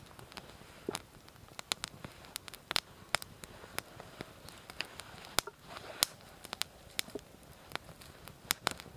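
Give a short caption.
Small campfire crackling.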